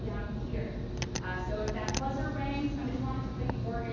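Indistinct voices of people talking, with a few short clicks about one and two seconds in.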